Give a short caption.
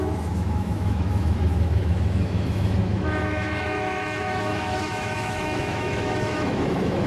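Freight trains passing.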